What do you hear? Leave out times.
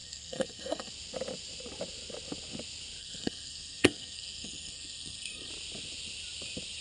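Hard plastic knocking and clicking as a plastic mulch plug is pushed into the rear discharge opening of a lawnmower.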